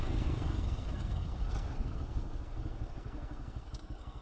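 Honda Grom's single-cylinder engine putting along at low revs through a Two Brothers Racing S1R carbon full exhaust with its baffle fitted, the even exhaust pulses getting steadily quieter as the bike rolls off. The rider finds this low-rev exhaust sound harsh and unpleasant.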